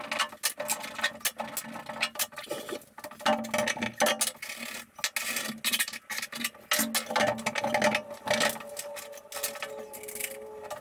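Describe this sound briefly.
Rapid clicking of a ratchet spanner on bolts, broken up by knocks and scrapes of wooden boards being set in place and bolted on.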